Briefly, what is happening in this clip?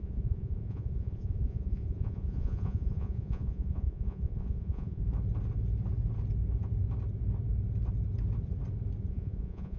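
Cabin noise of an Airbus A330-200 with Rolls-Royce Trent 700 engines, heard from a window seat while the airliner taxis: a steady low rumble with a constant hum, and a few light knocks.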